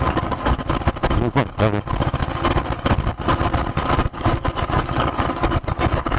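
Motorcycle engine running at low road speed, with a dense, even beat of firing pulses. A brief voice is heard nearby about two seconds in.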